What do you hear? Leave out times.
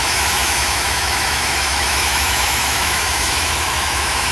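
Steady hissing noise with a low hum underneath, unchanging throughout.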